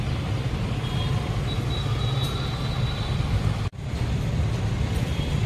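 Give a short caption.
Road traffic, with vehicle engines running as a steady low rumble.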